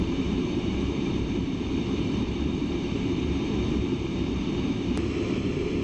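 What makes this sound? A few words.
jet aircraft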